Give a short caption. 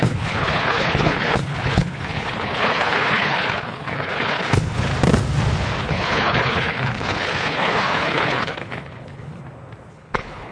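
Aerial fireworks display by the Luigi Di Matteo pyrotechnics firm: rapid shell bursts and bangs over dense crackling.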